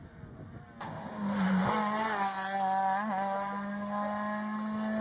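A rally car's engine held at high revs, its pitch nearly level as it drives through the bends, with a brief wobble about three seconds in. It comes in sharply about a second in, after a quieter background.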